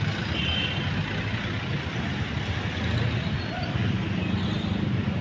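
Busy street ambience: a steady wash of traffic noise with faint background voices.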